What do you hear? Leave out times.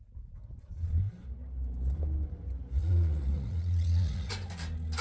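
Van engine running.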